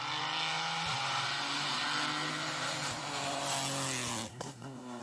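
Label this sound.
rally car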